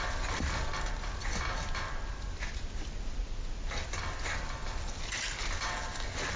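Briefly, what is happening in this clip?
Dry leaves rustling and light metal clicks and clinks as the wire hog trap's trip is handled and set.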